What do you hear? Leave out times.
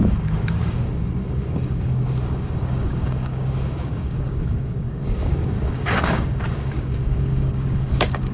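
A low, steady engine drone, with wind on the microphone.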